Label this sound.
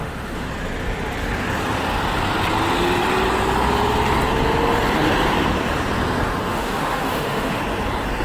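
road traffic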